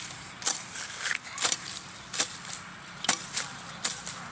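Hoe blade striking and scraping into dry ground and grass, stroke after stroke, about once every three-quarters of a second.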